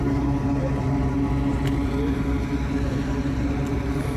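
Steady low drone of a boat engine running at a constant speed, an even hum that holds its pitch.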